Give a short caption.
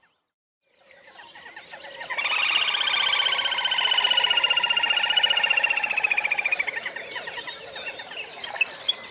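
Little grebe giving its rapid trilling call in long bouts that swell and fade.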